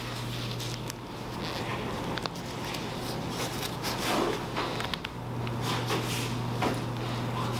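Soft rubbery scuffing and peeling of a flexible silicone soap mold being worked off a slab of charcoal soap, in short irregular bursts over a steady low hum.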